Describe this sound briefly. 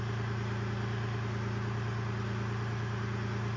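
Kubota L2501 compact tractor's diesel engine running at a steady speed while its front loader lifts and carries an engine block on a chain.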